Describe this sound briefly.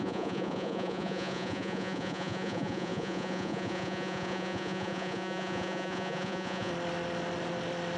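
Engine of an open vehicle running at steady road speed, with heavy wind rushing over the microphone.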